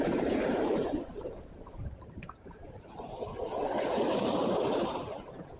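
Small sea waves washing in over a rocky shore: two surges of rushing, foaming water, one just after the start and a longer one about halfway through, with a few faint ticks in the lull between them.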